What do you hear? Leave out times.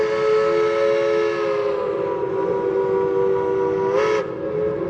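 Steam locomotive chime whistles blowing.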